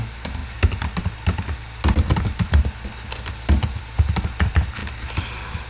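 Typing on a computer keyboard: irregular key clicks in short runs with brief pauses between them.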